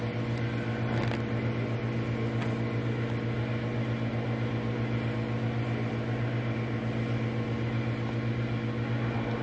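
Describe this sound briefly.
Steady low mechanical hum made of several held tones.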